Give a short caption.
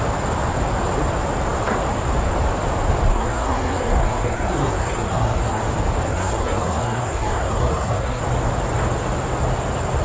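A steady, high-pitched chorus of insects, with a low background rush and a few faint knocks and clicks.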